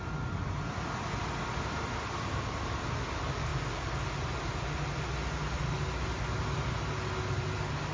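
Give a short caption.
Three-head wide belt sander running.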